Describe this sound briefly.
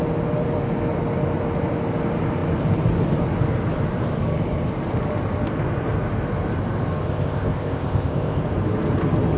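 Cabin noise of a Boeing 757-200 on its landing approach, heard from a window seat beside the wing: a steady drone of Pratt & Whitney PW2000 turbofan engines and rushing air.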